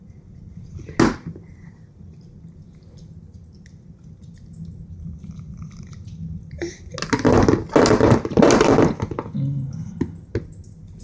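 A hard plastic sippy cup knocking on a plastic high-chair tray: one sharp knock about a second in, then, after a quiet stretch, a dense couple of seconds of rapid knocks and scuffs, tailing off near the end.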